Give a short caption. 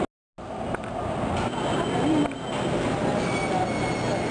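Busy city street noise with rumbling traffic.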